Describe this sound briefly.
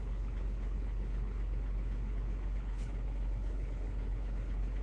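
Hino 500 truck's diesel engine idling steadily, heard from inside the cab as an even low hum.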